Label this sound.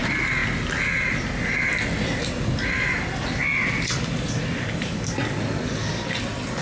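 crow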